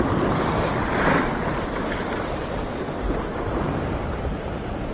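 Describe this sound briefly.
Sea waves washing on the shore, with wind on the microphone.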